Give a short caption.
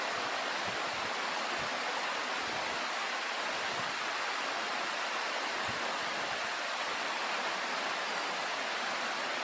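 Steady rushing of running water, an even hiss that does not change.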